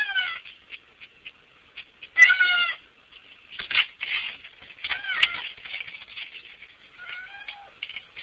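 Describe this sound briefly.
A domestic cat meowing again and again, about six meows in all, each falling in pitch.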